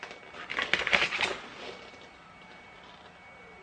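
Crinkling of a crisp packet being handled, a cluster of crackles about a second in that then fades to quiet.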